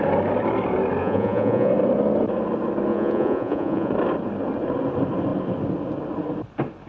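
Early-1930s car's engine running hard as the car drives off, its pitch sliding slowly down. The sound cuts off abruptly shortly before the end, followed by a sharp click.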